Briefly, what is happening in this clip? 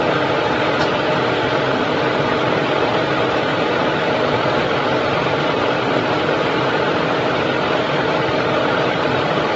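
Steady hum of a laminar-flow clean bench's blower fan.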